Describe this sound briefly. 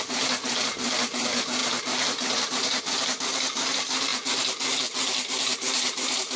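Dog treadmill running with a dog sprinting on it.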